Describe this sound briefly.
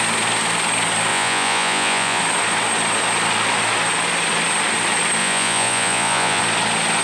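Bell 212 military helicopter running on the ground with its rotor turning: a steady high turbine whine over a lower steady hum.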